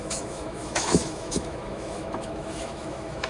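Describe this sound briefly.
Pages of a large old New English Dictionary volume being turned by a gloved hand: soft paper rustles and flips at irregular intervals over a faint steady hum.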